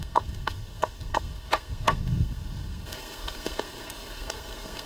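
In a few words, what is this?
boiling curry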